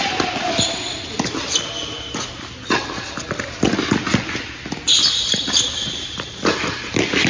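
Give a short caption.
A tennis rally on an indoor hard court.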